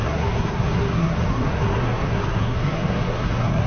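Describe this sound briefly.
Diesel truck engine running steadily, heard from inside the cab while driving slowly, as a constant low drone.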